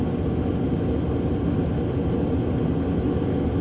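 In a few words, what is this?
engine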